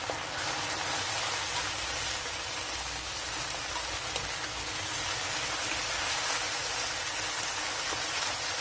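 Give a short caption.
French beans and minced garlic sizzling in a non-stick pan while a spatula stirs and tosses them, with scattered light taps of the spatula on the pan.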